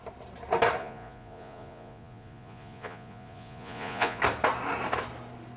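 Metal baking tray holding aluminium ramekins, handled out of an oven and set down on an electric stovetop. There is one sharp clank about a second in, then a quick cluster of metal clanks around four to five seconds in as the tray lands on the stove.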